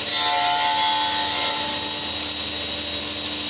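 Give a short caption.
Hammer K3 Winner sliding table saw running steadily with its blade spinning.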